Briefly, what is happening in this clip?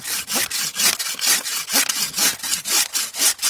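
Bow saw cutting through a fallen log.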